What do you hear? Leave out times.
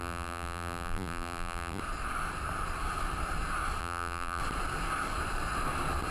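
Small skate wheels rolling over asphalt: a steady rolling hiss, broken by a few sharp knocks.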